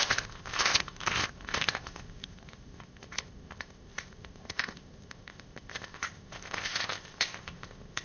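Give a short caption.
Tissue paper and clear plastic packaging crinkling and rustling as a box is unpacked by hand.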